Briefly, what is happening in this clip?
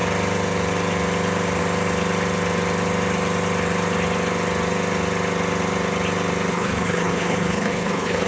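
Motor of a stainless-steel hydraulic basket press humming steadily as it presses.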